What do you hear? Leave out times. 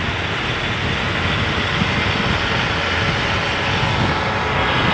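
Twin turboprop engines of an airBaltic Bombardier Dash 8 Q400 running as it taxis onto the runway: a steady whine of turbines and propellers made of several held tones over a rushing noise, swelling a little now and then.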